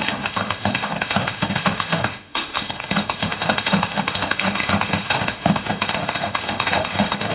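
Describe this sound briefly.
Wire balloon whisk beating butter, sugar and eggs in a bowl by hand, the wires rattling and clicking rapidly against the bowl.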